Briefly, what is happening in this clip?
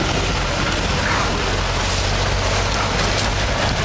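Loud, steady rush of floodwater, with a heavy low rumble beneath it.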